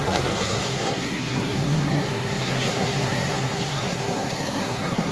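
Heavy diesel truck engine running steadily, a low even drone.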